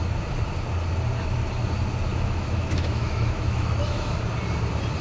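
Steady low rumbling background hum and hiss, with one faint click about three seconds in.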